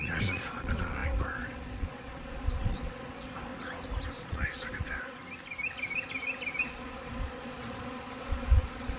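Bees buzzing in a faint steady hum, with small birds giving short high chirps near the start and again about five and a half seconds in. A louder low rumble comes in near the end.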